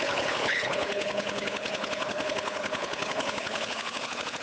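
Single-cylinder diesel engine of a small Sing To Thong tractor running under load while its PTO-driven rotary tiller churns soil: a rapid, even engine beat with a steady whine over it.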